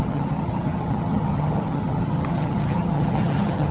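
Steady low background hum, with a few faint high chirps.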